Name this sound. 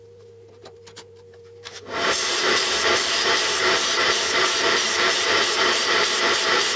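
disc sander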